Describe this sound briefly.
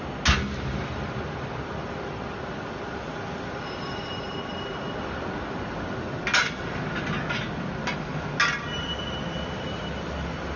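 Unistrut channel roll forming line running steadily, its flying cut-off carriage travelling alongside the formed steel channel. A high thin whine comes and goes, and sharp metal clanks ring out several times, four of them loud, as the channel is cut and handled.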